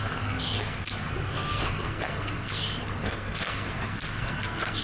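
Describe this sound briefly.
Someone chewing mouthfuls of crunchy cucumber salad with soft rice noodles close to the microphone: irregular crisp crunches and wet mouth clicks, with a steady low electric-fan hum underneath.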